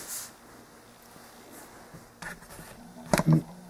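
A brief hissy stroke of sandpaper rubbing over the latex-painted surface of a model airplane at the start, then faint handling of the sanding sheet with a couple of sharp taps near the end.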